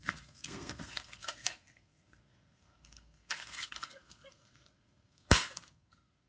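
Small plastic clicks and rustling from a battery pack being pushed into an RC rock crawler's battery compartment. About five and a half seconds in there is one sharp snap as the plastic compartment cover is pressed shut.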